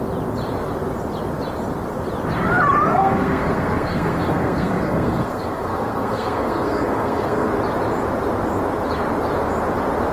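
A cat's short, faint meow about two and a half seconds in, over a steady low hiss.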